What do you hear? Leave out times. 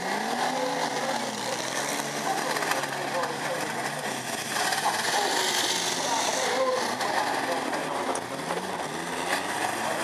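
Several banger race cars' engines revving up and down as they race round a dirt oval, the pitch rising and falling from car to car.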